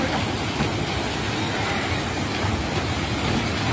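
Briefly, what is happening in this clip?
Loud, steady rush of a river pouring over a weir and churning below it.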